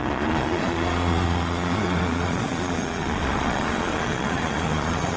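MAN concrete mixer truck driving in city traffic: a steady diesel engine rumble over continuous road and traffic noise.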